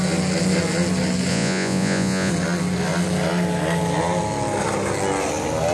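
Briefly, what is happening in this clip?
Engine of a giant-scale RC Carbon Cub running in flight.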